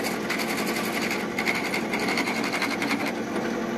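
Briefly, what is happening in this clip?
Metal lathe running under cutting load, its turning tool peeling shavings off a spinning epoxy-resin cylinder. A steady motor hum runs under the scraping of the cut, and a higher whine swells and fades a couple of times.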